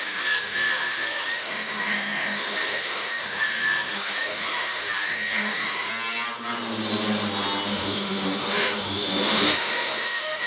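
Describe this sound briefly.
Electric angle grinder with a wire brush scouring rust off a steel sheet: a continuous motor whine with the scratch of the wires on the metal, wavering in pitch as the tool is pressed and moved.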